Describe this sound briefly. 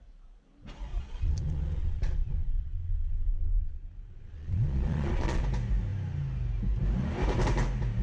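Audi RS6 Performance's twin-turbo 4.0-litre V8 running while parked.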